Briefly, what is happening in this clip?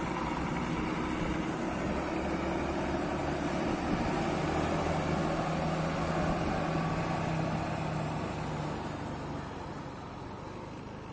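Tour bus diesel engine running.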